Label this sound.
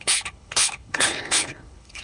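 spray bottle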